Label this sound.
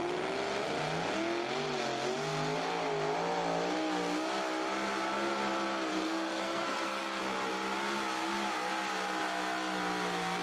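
pulling truck engine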